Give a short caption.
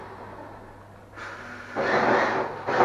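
Mondo Motors 1:10 Porsche 918 toy RC car driven in repeated bursts, its small electric motor and gears whirring and its hard tyres skidding on a wooden floor.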